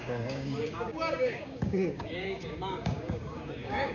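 A football being kicked on a small turf court: a couple of sharp thuds, about two and three seconds in, among players' shouts.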